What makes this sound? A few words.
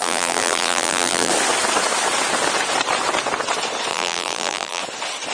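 wind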